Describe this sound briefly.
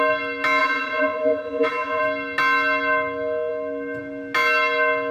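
Medium-sized bronze swinging church bell, tuned to c2, tolling for noon.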